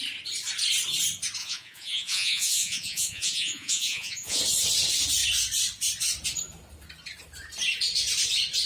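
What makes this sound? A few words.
budgerigar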